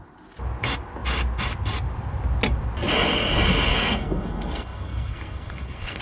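Aerosol freezing spray hissing in one burst of about a second, chilling a bolt to help loosen it. A few sharp clicks come before it.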